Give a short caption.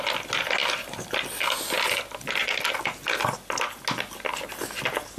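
A dog eating dry food from a plastic slow-feeder bowl: rapid, irregular clicking and rattling as it noses the kibble out from between the bowl's raised bumps, the pieces knocking against the plastic.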